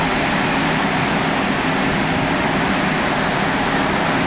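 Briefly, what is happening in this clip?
Large rolling-road cooling fan blowing steadily, with the SEAT Ibiza FR TDI's diesel engine running at a steady speed beneath it, not revving.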